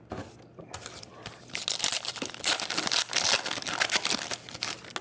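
Foil wrapper of a 2011 Prestige football trading-card pack being torn open and crinkled by hand, a dense crackle from about two seconds in until shortly before the end. There is a single click right at the start.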